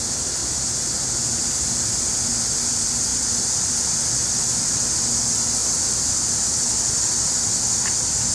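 1988 Tempstar central air conditioner condenser running: a steady low hum and fan rumble under a steady high hiss.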